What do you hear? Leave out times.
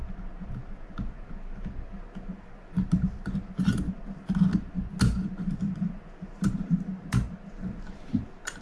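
Penn Senator 113H fishing reel parts and small tools being handled during servicing: irregular light clicks and taps of metal parts, with low rubbing and handling sounds in between.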